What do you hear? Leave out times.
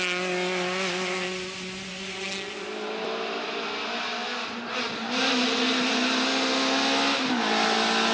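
Suzuki Swift rally car's engine revving hard on a hill stage, its pitch climbing and dropping again and again through gear changes and corners, loudest as the car passes close.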